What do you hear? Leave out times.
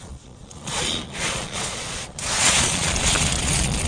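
Soft scratchy sounds.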